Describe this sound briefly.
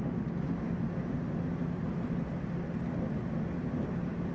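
Steady running noise inside a passenger car of a Taiwan Railways TEMU2000 Puyuma electric multiple unit at speed.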